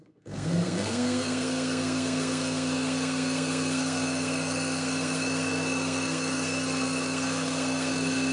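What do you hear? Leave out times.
Electric countertop blender blending lassi, a thin yogurt drink.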